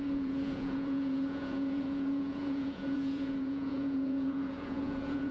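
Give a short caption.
Boeing 777-200's twin turbofan engines at taxi power, a steady whine over a rushing haze.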